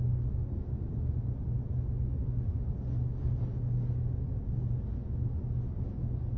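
Steady low hum of a stalled elevator car.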